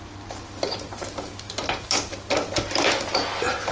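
Chain riveting tool being screwed down on the connecting link of a motorcycle X-ring chain, giving a run of small irregular metallic clicks and creaks as the link's rivet pin is pressed and mushroomed out.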